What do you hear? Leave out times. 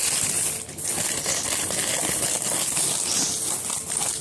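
A thin plastic carry bag crinkling and rustling as it is handled and cut into a round piece, with many small crackles throughout.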